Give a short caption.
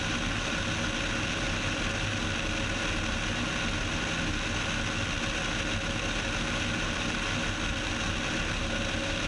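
Cessna 172's four-cylinder piston engine and propeller running steadily in flight, a constant drone heard inside the cockpit.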